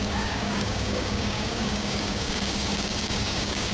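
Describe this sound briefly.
Diced onions frying and sizzling in a nonstick grill pan while a wooden spatula stirs them.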